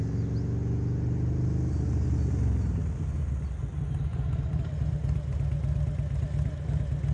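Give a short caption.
Big V-twin touring motorcycle pulling away in first gear.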